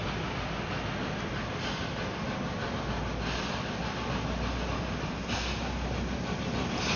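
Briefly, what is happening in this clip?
Steam tram running along street track.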